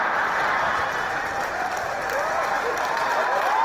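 Large theatre audience applauding and laughing, with cheering voices rising through the clapping in the second half.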